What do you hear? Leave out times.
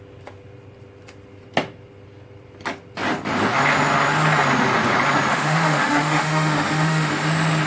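A few light clicks and knocks.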